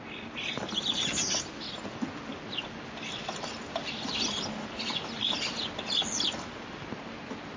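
Common starling giving short high chirps and squeaky calls in quick clusters, which die away about two-thirds of the way through.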